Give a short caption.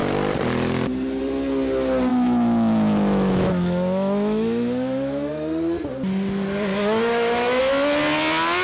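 Racing motorcycles at full throttle on a hillclimb, engines revving up and dropping back through gear changes as they pass.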